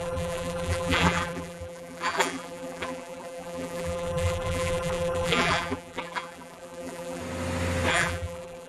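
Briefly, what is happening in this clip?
Komatsu PC130 excavator's diesel engine running.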